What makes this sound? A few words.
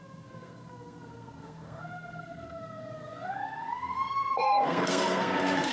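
siren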